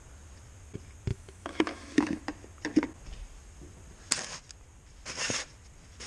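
Hands handling a new filter and its cardboard box: a run of light knocks and clatters, then three short rustles.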